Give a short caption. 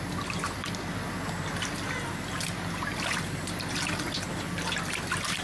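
Hands washing a slab of raw pork in a metal basin of water.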